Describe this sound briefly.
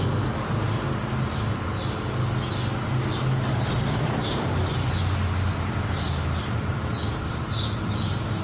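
Honey bee swarm buzzing as a steady low hum.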